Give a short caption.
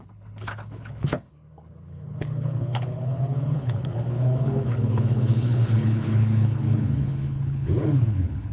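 A motor vehicle's engine passing close by.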